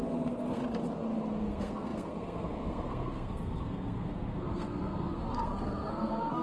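Kepler e-bike's electric drive motor whining over wind rush. Its pitch falls as the bike slows to about 10 mph, then rises again from about four and a half seconds in as it speeds back up.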